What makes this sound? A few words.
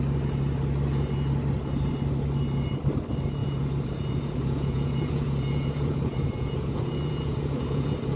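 crane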